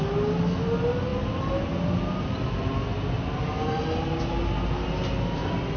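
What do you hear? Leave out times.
Alstom X'Trapolis 100 electric multiple unit heard from inside the carriage as it pulls away from a station.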